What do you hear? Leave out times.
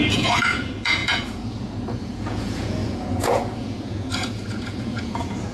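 Kitchen knife chopping small red onions on a plastic cutting board: sharp knocks in quick runs of several strokes.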